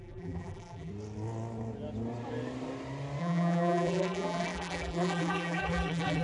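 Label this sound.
rally car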